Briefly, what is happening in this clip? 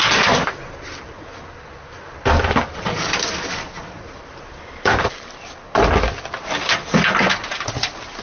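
Dry firewood sticks and branches knocking and clattering as they are dropped and handled beside a clay tandoor, in irregular bursts with short pauses between.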